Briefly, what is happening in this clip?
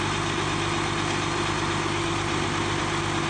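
Cummins 8.3 L inline-six turbo diesel of a Ford F800 bucket truck idling steadily.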